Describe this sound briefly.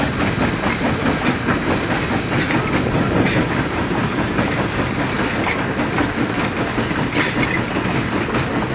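A steam-hauled passenger train passing: Valley Railroad No. 40, a 2-8-2 Mikado steam locomotive, and its coaches rolling by, the wheels clicking over the rail joints in a steady rhythm.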